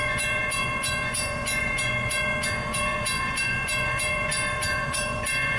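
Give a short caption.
Everett Railroad 11, a 2-8-0 steam locomotive, working toward the crossing.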